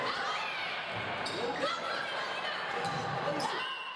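Volleyball rally in an echoing gymnasium: a few sharp smacks of the ball being hit, among players' calls and shouts.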